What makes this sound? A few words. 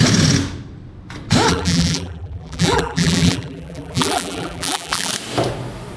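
power screwdriver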